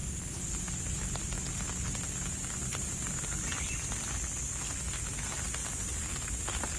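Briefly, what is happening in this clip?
Light rain pattering, with many small irregular drop ticks over a low steady rumble.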